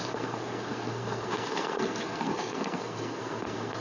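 Crumpled aluminium foil crinkling under a hand as a foil cozy cover is handled, heard as scattered small clicks and ticks, the sharpest about two seconds in.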